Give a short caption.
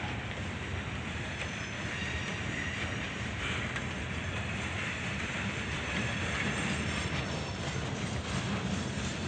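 Ballast hopper cars of a freight train rolling past, a steady rumble and clatter of steel wheels on the rails, with brief high wheel squeals now and then.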